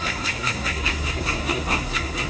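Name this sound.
bird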